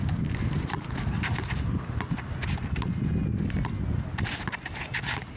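Basketball dribbled hard on a brick-paved outdoor court, with sneakers scuffing and shuffling on the pavers: irregular sharp knocks over a low steady rumble.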